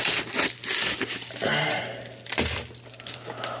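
Packaging crinkling and rustling as hands dig into a mailed package, with dense crackles loudest in the first two seconds and a sharp click a little past halfway.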